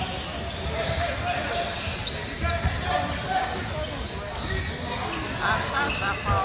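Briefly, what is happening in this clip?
A basketball bouncing on a hardwood court, with chatter from spectators and players echoing in a large gym.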